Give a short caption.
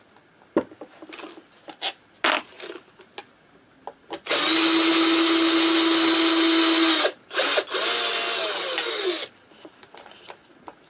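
Cordless drill-driver backing out the screws of a Minarelli AM6 engine's aluminium crankcase.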